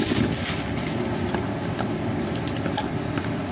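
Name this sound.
cat claws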